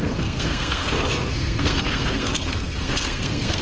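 Mountain bike rolling fast down a dirt trail, with wind rumbling on the microphone and tyre noise, and scattered short rattles and knocks from the bike over the bumps.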